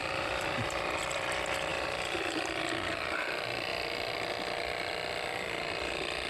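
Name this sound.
footsteps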